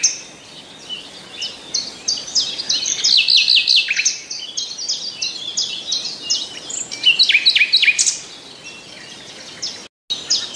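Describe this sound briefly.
Songbirds singing: repeated phrases of rapid, high chirps and trills.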